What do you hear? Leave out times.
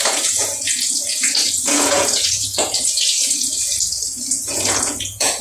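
Hot oil sizzling as pieces of elephant foot yam deep-fry in a steel kadhai, with repeated sharp clicks and scrapes of a metal slotted spoon against the pan as the fried pieces are lifted out.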